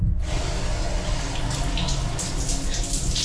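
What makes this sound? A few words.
shower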